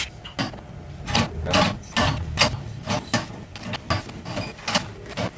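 Hydraulic cab tilt hand pump being worked by its lever, giving a run of sharp, uneven clicks and ticks, about three a second, as the freshly filled system is pumped through.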